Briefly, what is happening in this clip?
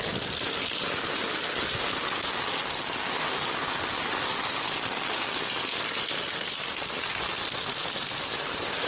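Torrential rain pouring down in a steady, dense rush.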